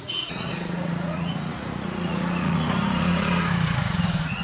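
A motorcycle engine running slowly at close range, a steady drone that starts about half a second in and grows a little louder partway through. Short high chirps sound above it.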